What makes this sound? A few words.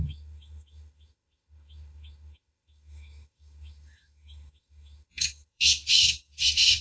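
francolin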